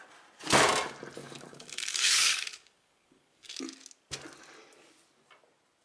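Hard plastic tumbler bowl and lid being handled and fitted together: a few separate bursts of scraping, rubbing and knocking, with a sharp click a little past the middle.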